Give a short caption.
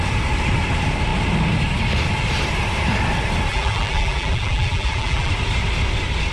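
Steady, loud wind noise over the camera microphone of a road bike descending at speed, heavy low rumble with no letup.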